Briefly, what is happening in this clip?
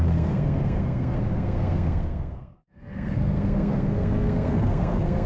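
In-cabin sound of a turbocharged Subaru BRZ's flat-four engine at highway speed, droning steadily over road and wind noise. Its pitch creeps slowly up and steps down a few times.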